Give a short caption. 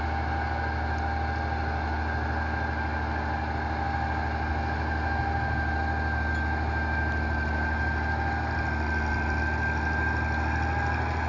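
Valtra 1780 tractor engine running steadily while pulling a disc plough through the soil, a deep drone with a steady high whine over it. It grows gradually louder as the tractor comes closer.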